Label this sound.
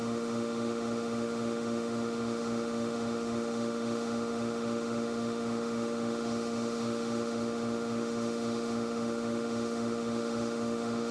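espresso machine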